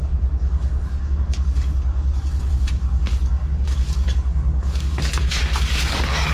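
Dry corn leaves and stalks rustling and crackling as someone walks through a corn field: scattered crackles at first, then dense brushing of leaves from about four and a half seconds in. A steady low rumble runs underneath.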